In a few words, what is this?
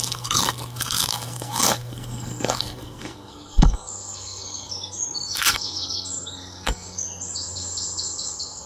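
toy egg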